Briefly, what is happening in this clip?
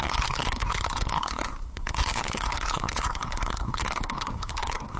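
Steady rattling and rushing from a vehicle-mounted camera shaken down a gravel dirt track: knocking of the mount, tyres on loose gravel and wind, with a constant mid-pitched rush and no engine heard.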